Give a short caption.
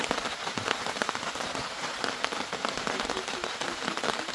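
Steady rain falling: a dense, even patter of drops.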